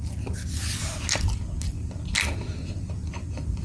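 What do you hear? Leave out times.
A person chewing a mouthful of fried chicken close to the microphone, with irregular sharp mouth clicks and smacks scattered through, over a steady low hum.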